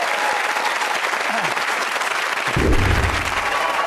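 Studio audience applauding steadily, with a single dull thump about three seconds in.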